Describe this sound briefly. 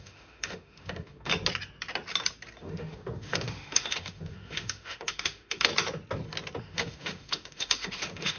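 Hand wrench working the nut on a pipe-coupling puller, a long series of metal clicks as the nut is turned and the ball joint is drawn out of the steering knuckle.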